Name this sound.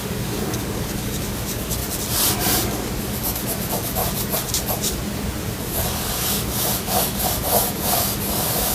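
pencil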